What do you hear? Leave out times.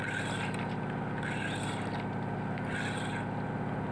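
Steady hum of the fishing boat's engine.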